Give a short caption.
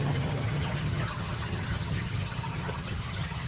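Steady trickle and flow of water running into a small irrigation ditch.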